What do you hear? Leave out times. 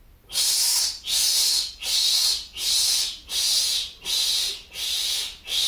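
A man's yogic cleansing breath: a soft inhalation.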